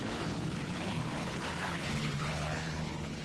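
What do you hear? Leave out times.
Motocross bike engines running on a dirt track, revving up and easing off so the engine note keeps rising and falling, with more than one bike heard at once.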